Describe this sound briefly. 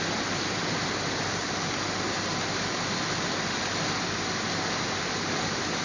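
Turbine condenser backwash water jetting out in a heavy spray and splashing against a wooden board.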